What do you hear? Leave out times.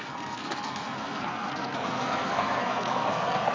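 Ducks diving and thrashing in a water-filled stock tank: water splashing and sloshing.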